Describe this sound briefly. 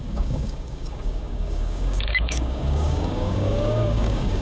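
Car driving in city traffic, heard from inside the cabin through a dash cam: steady low road and engine rumble.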